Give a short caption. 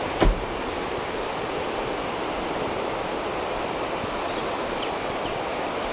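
Steady rush of running water.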